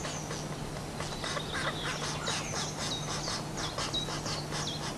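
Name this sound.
woodpecker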